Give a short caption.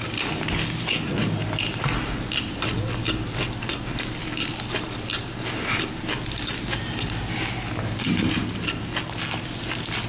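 A person biting and chewing food close to the microphone, with many short crisp crunches and mouth clicks.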